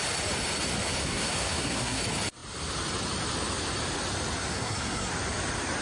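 Steady rush of flowing stream water. It is broken by a sudden brief dropout a little under two and a half seconds in, then goes on slightly quieter.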